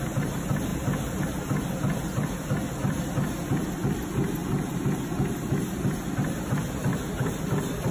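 High-speed stamping press running and punching brass strip into plug terminal pins, a loud, even stream of rapid strokes.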